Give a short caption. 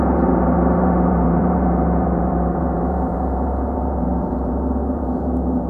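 36-inch Metatron gong played continuously with soft fleece-headed Olli Hess Moveline mallets: a sustained, humming wash of many overlapping tones.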